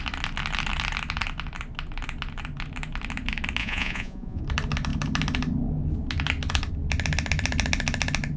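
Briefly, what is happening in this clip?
Typing on a Meletrix Zoom65 Essential Edition mechanical keyboard with stock, factory-lubed Akko V3 Cream Blue Pro switches, lubed stabilizers and PBT keycaps: fast runs of key clacks.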